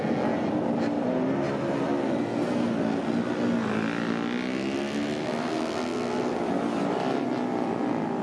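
Several 85cc two-stroke racing motorcycle engines running together, their pitches rising and falling as the riders blip the throttles.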